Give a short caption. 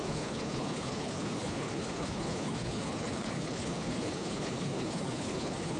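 Steady roar of rushing, falling water at Niagara's Horseshoe Falls, with wind buffeting the microphone.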